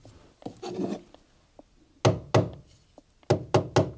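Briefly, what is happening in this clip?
Plastic-faced mallet tapping a Ruger scope ring on a stainless Mini-14 receiver: two sharp knocks.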